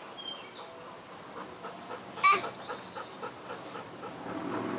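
Dog panting in quick, even breaths, with one short, sharp, high squeak about halfway through. A rush of passing-vehicle noise starts to swell near the end.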